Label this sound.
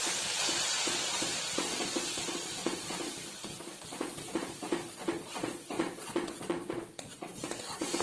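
frying food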